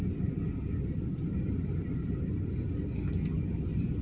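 Steady low rumble with no distinct events, the kind of noise made by wind on the microphone or a vehicle.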